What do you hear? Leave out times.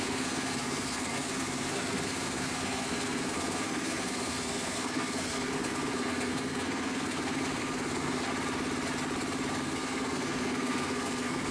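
Engine-driven bench circular saw running steadily while a wooden beam is ripped into planks: a constant engine drone under the hiss of the blade in the wood.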